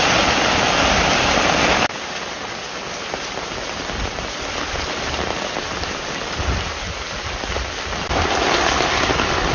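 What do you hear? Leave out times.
Heavy summer downpour, rain hissing steadily on leaves, paving and puddles. Its level shifts abruptly several times.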